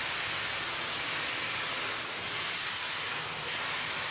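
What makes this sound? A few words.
steam locomotive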